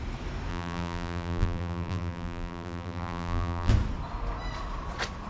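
Street traffic: cars running with a steady low rumble, with a dull thump about four seconds in.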